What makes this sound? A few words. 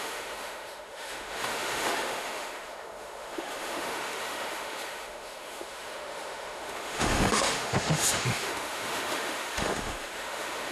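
ambience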